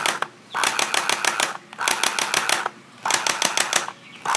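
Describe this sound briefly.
Clear-bodied toy airsoft rifle firing on full auto.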